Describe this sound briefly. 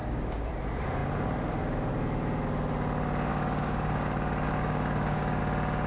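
Cummins V-555 'Triple Nickel' V8 diesel of a 1972 Brockway 358 truck running steadily under load while driving, heard from inside the cab.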